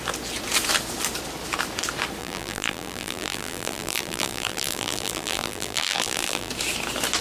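Clear plastic binder pocket pages and card sleeves crinkling and rustling as photocards are slid into the pockets: a run of short crackles, with a louder, longer crinkle about two-thirds of the way in.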